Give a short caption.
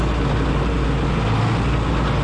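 Belarus 825 tractor's non-turbo diesel engine running steadily as the tractor drives, heard from inside the cab.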